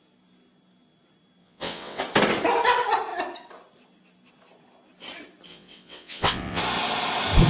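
A pop-up toaster springs up with a sharp snap about two seconds in, followed by about two seconds of clatter and scrabbling as the cat's bed tips over. From about six and a half seconds, a loud hiss of TV static with heavy low thumps.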